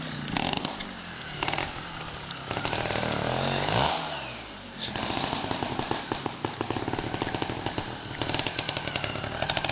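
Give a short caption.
Trials motorcycle engine revving up and down again and again. Its pitch rises and falls with repeated bursts of throttle.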